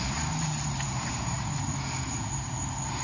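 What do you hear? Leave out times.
Insects droning at one steady high pitch over a low steady rumble.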